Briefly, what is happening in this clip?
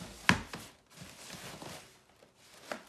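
A cardboard shoebox being handled and turned over in the hands.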